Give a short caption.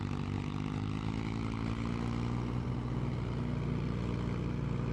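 Powertrac tractor's diesel engine working under load, hauling a heavily loaded trolley.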